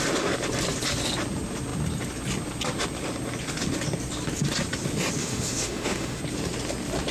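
Four-week-old Pomeranian puppies eating canned food and shuffling about on newspaper: scattered soft clicks, smacks and rustles at an uneven pace, with a few sharper ticks.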